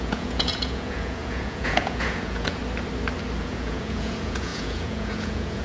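Small metal suspension parts (nuts, washers, strut top-mount pieces) clinking as they are handled and set down on cardboard. The sharpest clink comes about half a second in, followed by a few lighter clicks over the next four seconds.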